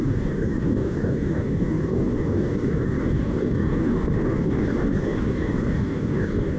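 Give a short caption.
Wind rushing over the microphone of a paraglider pilot's action camera in steady flight: a continuous low rumble.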